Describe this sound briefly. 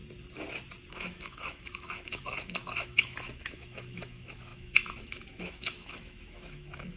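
A person chewing crunchy food close to the microphone: irregular crisp crunches and mouth clicks throughout.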